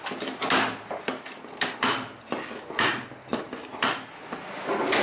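Metal hand shears cutting grey rubber strips into short pieces: a sharp snip about once a second, with lighter clicks of the blades between cuts.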